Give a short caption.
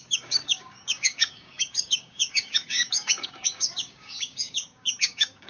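Long-tailed shrike (pentet) calling in its cage.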